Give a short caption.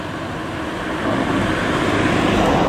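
A car passing close by on the road.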